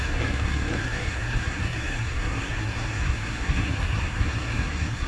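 Honda ATV engine running steadily under way, a continuous low rumble with road and rushing noise over it.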